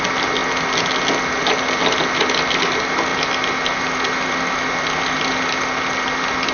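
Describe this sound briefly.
N-scale Minitrix model steam locomotive running slowly under a newly fitted decoder.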